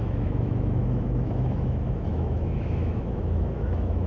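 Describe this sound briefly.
Steady low outdoor rumble.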